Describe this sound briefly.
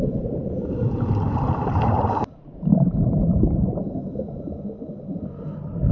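A diver's breathing heard underwater through the camera housing.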